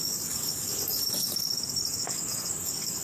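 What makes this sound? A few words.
insects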